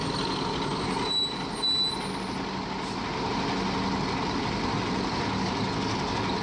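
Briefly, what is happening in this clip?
A 1998 NovaBus RTS city bus with a Detroit Diesel Series 50 engine pulls in and idles at the curb with a steady diesel hum and whine.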